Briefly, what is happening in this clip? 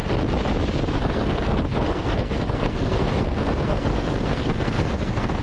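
Wind rushing and buffeting over a motorcycle-mounted camera's microphone while riding at about 55–65 km/h, with road and engine noise of the motorcycle underneath.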